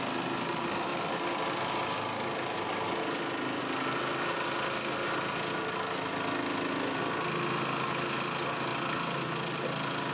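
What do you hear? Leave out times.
Mamod toy stationary steam engine running, with a steady hiss.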